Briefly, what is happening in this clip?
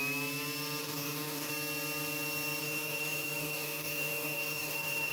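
Hitachi CG33 brushcutter's 33 cc two-stroke engine revved from idle to full throttle.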